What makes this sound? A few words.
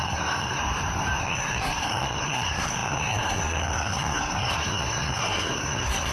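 animal calls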